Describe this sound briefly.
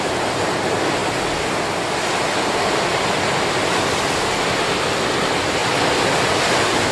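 Ocean surf.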